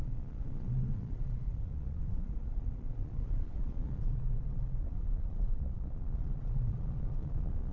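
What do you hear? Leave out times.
Cabin sound of a 2021 Cadillac Escalade ESV accelerating from a crawl to about 40 mph and cruising: a steady low engine and road rumble, its engine tones shifting in pitch as it speeds up.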